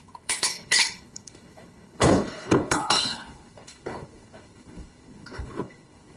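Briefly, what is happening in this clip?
Metal spoon clinking and scraping against a glass measuring cup and a stainless steel mixing bowl as thick mayonnaise is scraped out. There is a run of quick clicks.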